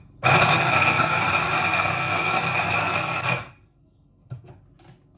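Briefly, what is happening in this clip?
Hand-held immersion blender grinding brynza cheese in a tall beaker: two short pulses.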